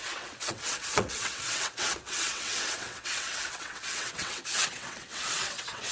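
Shop rag scrubbed back and forth over the grimy sheet metal of an engine bay, cleaning off WD-40 and dirt: a steady run of rubbing strokes with a few sharp knocks.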